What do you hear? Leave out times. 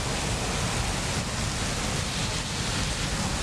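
Steady, loud rushing of a large fuel fire burning in an industrial live-fire training prop, mixed with the spray of firefighting hose streams.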